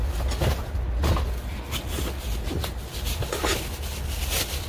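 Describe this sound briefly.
Kitchen scissors snipping through the shell of a boiled snow crab leg, among scattered clicks and crackles of crab shell being handled.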